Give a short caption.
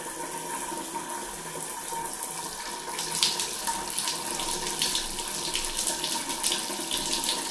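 Shower water running steadily from a wall-mounted shower mixer and splashing onto the tiled floor, a constant hiss with a thin steady tone under it.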